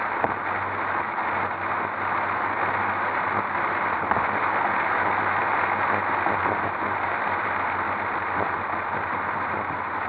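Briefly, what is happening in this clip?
Steady wind and road noise of a car driving, picked up by a camera mounted outside the body, with a faint low engine hum underneath.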